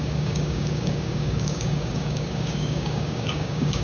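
Mouth sounds of someone chewing a freshly fried ube-and-cheese roll in a fried wrapper, with a few short crunching clicks scattered through. A steady low hum runs underneath.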